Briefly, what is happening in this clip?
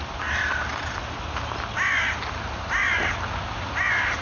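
A crow cawing.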